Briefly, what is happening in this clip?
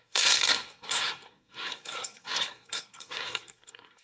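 A string of separate clanks and clinks as metal pieces are set down on a steel workbench, one ringing briefly.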